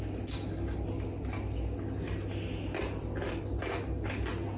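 Close-up eating sounds: chewing and fingers picking apart fish, heard as scattered small clicks and crackles over a steady low hum.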